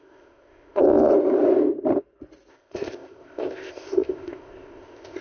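Hands handling small items: a loud scraping rustle about half a second in that lasts about a second, then a run of light clicks and taps as small plastic pieces and a keychain are picked up and moved.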